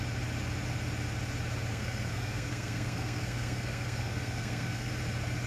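Fishing boat's engine running steadily under way, a constant low drone, with the rush of wake water along the hull.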